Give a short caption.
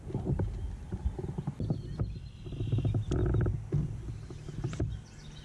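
Irregular knocks, bumps and rustling handling noise from an angler working a fishing rod in a plastic kayak, over a low rumble of wind on the microphone.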